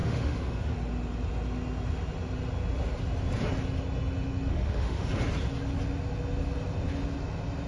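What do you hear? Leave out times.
Interior of a 2008 Nova Bus LFS city bus under way: a steady drivetrain drone with a whine running through it, plus road noise.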